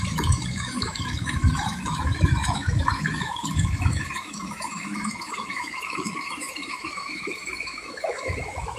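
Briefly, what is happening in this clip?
Shallow stream trickling and babbling over rocks.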